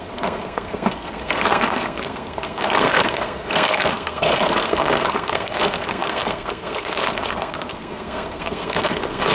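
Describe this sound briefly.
Wood fire crackling with scattered sharp pops.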